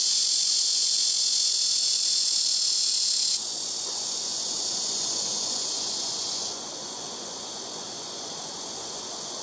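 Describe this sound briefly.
Blackish cicada (Cryptotympana atrata) singing.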